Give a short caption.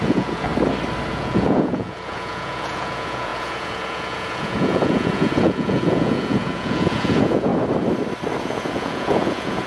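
Ford F750 digger derrick truck running with a steady whine from its hydraulics as the boom is worked.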